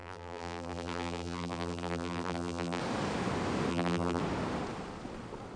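A rushing, surf-like wash that swells over about four seconds and then eases off, standing for a whale's belly scraping against the sand as it comes ashore.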